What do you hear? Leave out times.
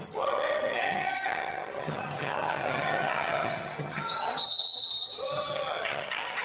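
A basketball bouncing on a hardwood gym floor during play, with many voices of players and spectators calling out in the echoing hall.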